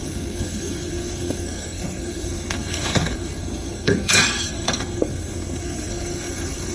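Low steady sizzle of oil frying in a pan on a gas stove. A few clinks and knocks of a spatula against the pan come through it, the loudest about four seconds in.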